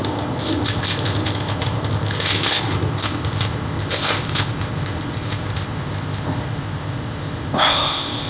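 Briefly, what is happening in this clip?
Trading cards and a foil pack wrapper being handled: scattered light clicks and rustles.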